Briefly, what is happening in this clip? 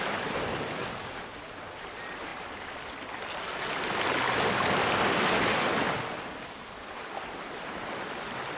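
Surf breaking on a sandy beach: waves crash and wash up the sand one after another.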